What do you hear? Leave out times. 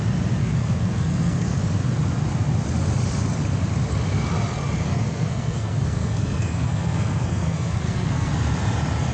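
Steady road traffic, mostly motorcycles and a few cars, on a flyover: continuous engine and tyre noise, with single vehicles passing by now and then.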